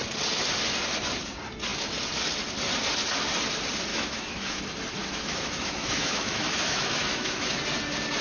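Crinkly wrapping rustling in uneven surges as a doll is pulled out of it.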